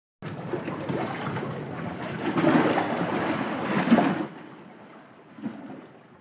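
Rushing outdoor noise starting about half a second in, swelling for a few seconds, then dropping abruptly to a faint hiss about four and a half seconds in.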